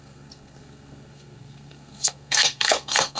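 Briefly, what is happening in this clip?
Deck of tarot cards being shuffled by hand.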